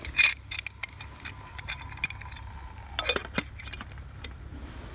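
Metal lid clinking against a steel billy can as it is picked up and set on the pot: a cluster of sharp clinks at the start, a thin ringing tone for a couple of seconds, then another burst of clinks and rattles about three seconds in. A low steady rumble runs underneath.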